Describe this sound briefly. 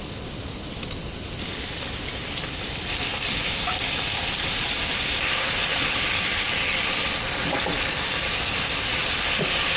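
Pork pieces sizzling in a sauce in a nonstick frying pan, growing louder as they fry, with a few sharp knocks of a spatula against the pan.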